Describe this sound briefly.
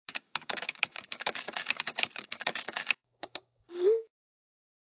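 Rapid typing on a computer keyboard, in two runs of quick keystrokes with a brief pause between them.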